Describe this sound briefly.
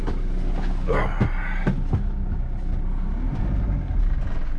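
Pickup truck's engine running steadily, heard from inside the cab, with a few clunks as the driver climbs in and shuts the door.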